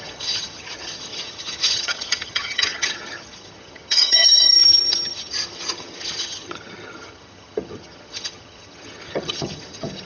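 Scattered light metallic clicks and clinks of tools and brake parts being handled while a rear brake caliper is fitted, with one sharp, ringing metal clank about four seconds in.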